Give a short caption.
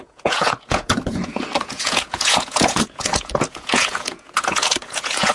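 Packaging of a 2015-16 Fleer Showcase hockey card box crinkling, rustling and tearing as the box is unwrapped and opened and its foil-wrapped packs are pulled out and stacked, in a quick string of short crackles.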